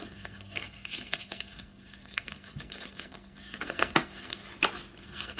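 Paper banknotes handled and counted by hand: crisp rustling and flicking of dollar bills, with a couple of sharper snaps of paper a little past four seconds in.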